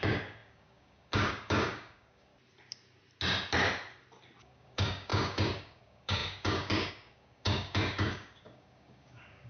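Pencil scratching firmly across the face of a wooden block as an outline is drawn, in short hard strokes that come in quick groups of two or three every second or two.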